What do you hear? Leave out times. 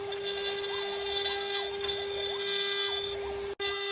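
CNC router spindle whining at a steady high pitch as its bit carves a wooden column turning on the rotary fourth axis.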